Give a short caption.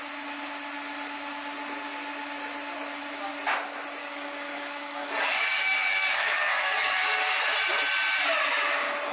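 A firewood processor (saw-splitter) running, with a steady hum from its drive.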